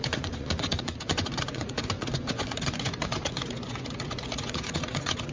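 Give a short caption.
Keys of an old, grimy full-size computer keyboard clattering under fingers drummed rapidly across them.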